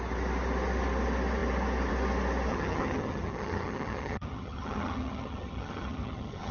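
Crane truck's diesel engine running steadily, a loud low rumble; it cuts off abruptly about four seconds in, leaving a quieter engine-and-harbour background.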